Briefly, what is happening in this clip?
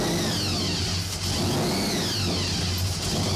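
Supercharged stroker Holden V8 with a TBS 8/71 blower running at idle.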